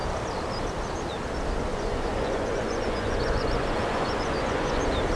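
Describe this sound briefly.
Steady rumble and hiss of an approaching Airbus A320neo airliner on final approach.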